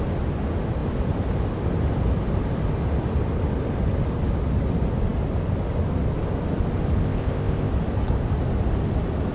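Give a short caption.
Steady rush of river water tumbling through rocky rapids below a dam's spillway, with wind rumbling on the microphone.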